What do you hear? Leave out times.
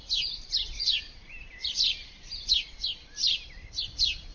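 Songbirds chirping.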